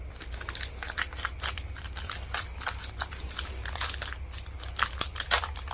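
Snack cake wrapper crinkling as it is handled, a faint scatter of irregular crackles.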